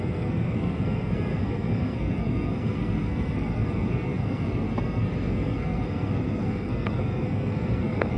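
Steady low rumble of an airliner's jet engines and rushing airflow heard inside the passenger cabin on final approach, with a few faint clicks in the second half.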